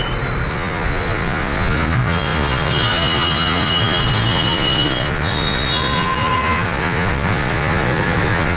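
Road traffic at a jammed junction, with a bus engine running close by and cars moving past. It gets louder about one and a half seconds in, and a brief high-pitched squeal sounds around two and a half to four and a half seconds in.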